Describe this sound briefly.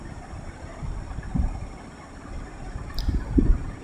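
Wire whisk stirring thick appam batter in a glass bowl: faint, soft stirring noise with a few dull knocks of the whisk against the bowl.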